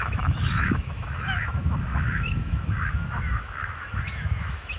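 Birds giving a run of short calls, one about every half second, over a low rumble of wind on the microphone.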